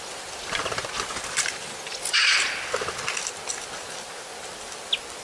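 Small birds at a feeder: faint taps and scrapes, then a short rush of wing flutter about two seconds in as a bird takes off, and one brief high chirp near the end.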